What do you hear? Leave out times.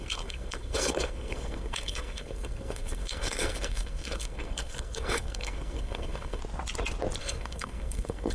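Close-miked eating of seafood: irregular bites and chewing, with wet mouth clicks and crunches.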